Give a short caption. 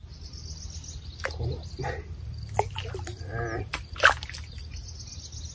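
Short splashes and drips of water, several in a row.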